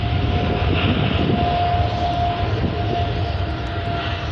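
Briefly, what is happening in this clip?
Airbus A330-300 twin-engine jet on approach to land.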